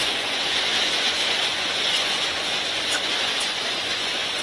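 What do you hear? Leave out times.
A steady, even hiss under a few faint clicks of someone eating rice and curry by hand.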